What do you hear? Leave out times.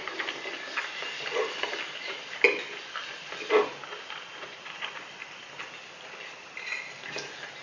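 A metal fork clinking and scraping against a bowl while food is picked up, with quiet chewing.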